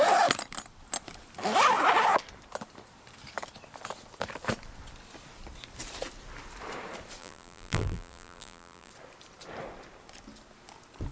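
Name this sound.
cooler zipper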